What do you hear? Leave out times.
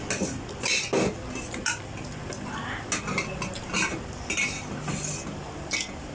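Metal spoons and forks clinking and scraping on stainless steel plates in many quick, irregular strokes.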